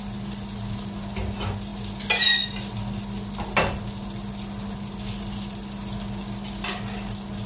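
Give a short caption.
Spaghetti and bacon sizzling steadily in a hot frying pan, the freshly drained pasta bringing down the pan's temperature.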